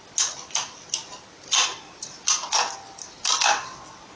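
Sharp, irregular clicks and taps from a small plastic item being handled and fiddled with in the hands, about nine in all, some in quick pairs.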